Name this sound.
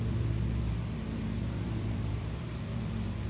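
rumble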